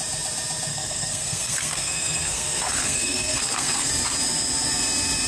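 Steady running noise of an Eberspacher D9W diesel hydronic heater in operation, with a handful of sharp, irregular clicks from about one and a half seconds in to past the middle.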